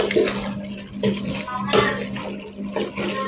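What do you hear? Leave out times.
A hand squishing and mixing chicken pieces with potato, carrot, tomato and wet spice paste in a pot: irregular wet squelching and rustling.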